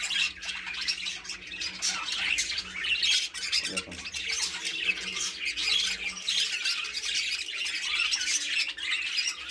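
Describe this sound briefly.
Many budgerigars chattering and squawking together, a dense unbroken mix of short chirps and harsh calls.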